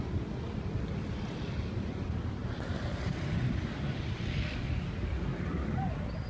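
Outdoor city-square ambience: a steady low rumble of distant traffic with wind on the microphone. A single sharp knock near the end is the loudest sound.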